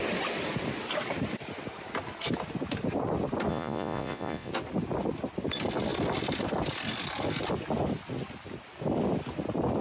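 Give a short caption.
Wind buffeting the microphone on a sailboat under way at sea, with water noise and scattered knocks and handling sounds.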